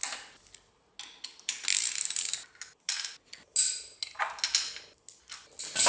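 Hand socket ratchet clicking in a series of short runs, strokes about a second apart, while undoing the intake manifold bolts on a small-block Chevy V8.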